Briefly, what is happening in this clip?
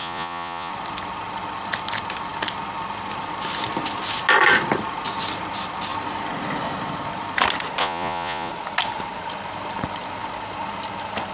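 Scattered light clicks and clinks of small hand tools and cut-off metal battery tabs being handled on a workbench.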